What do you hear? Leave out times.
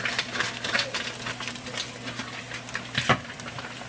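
Shredded rotisserie chicken and onions sizzling and crackling in a hot pot, over a steady low hum.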